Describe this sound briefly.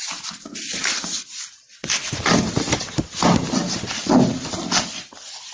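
Sheets of paper rustling and sliding across a wooden tabletop as they are gathered up and a fresh sheet is laid down, in a few irregular bursts.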